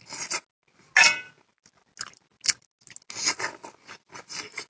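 Close-up eating sounds: quiet, scattered wet chewing and smacking of a mouthful of pork and rice, eaten by hand, with one sharp, much louder click about half a second in.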